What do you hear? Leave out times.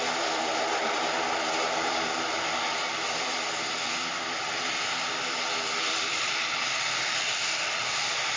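Turboprop engines and propellers of an ATR 72-500 running at taxi power: a steady whine and propeller drone made of several fixed tones over a broad rush.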